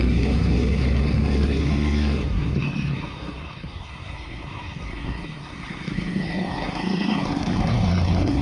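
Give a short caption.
Hero motorcycle's engine running while the bike is ridden, its note rising and falling with the throttle.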